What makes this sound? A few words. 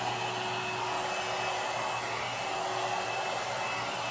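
hair dryer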